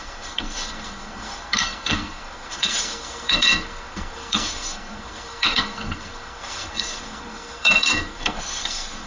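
Steel T-handle chuck keys clinking in the jaw screws of a four-jaw lathe chuck as the jaws are adjusted to center a part. Sharp metallic clinks with a brief ring, spaced a second or two apart, the loudest about three and a half seconds in and just after eight.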